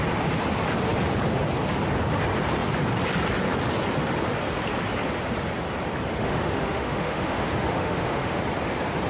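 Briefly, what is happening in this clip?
Sea surf breaking over rocks and washing through rock pools.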